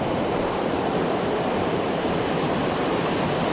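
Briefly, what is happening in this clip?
Steady rush of water over river rapids, a dense even noise.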